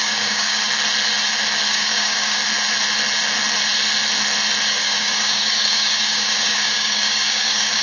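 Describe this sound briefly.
CNC router spindle running steadily while its small end mill cuts a pocket in foam: a steady high hiss over a constant low hum.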